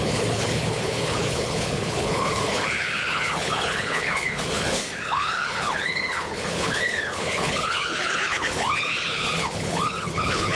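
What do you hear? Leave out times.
Horror-train dark ride in its tunnel.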